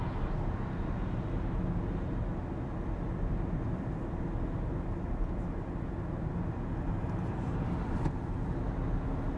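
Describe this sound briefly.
Steady road noise of a car driving at highway speed, heard from inside the cabin: a dense low rumble of tyres and wind with a faint engine drone.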